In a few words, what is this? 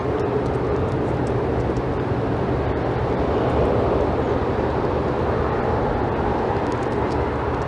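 engine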